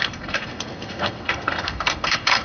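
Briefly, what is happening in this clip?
Clicks, taps and knocks of a solar panel's metal frame and its L-bracket mounting hardware being handled, set down and lined up on the camper roof, with some rubbing.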